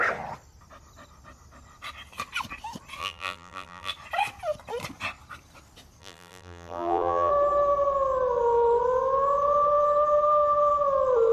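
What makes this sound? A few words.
dog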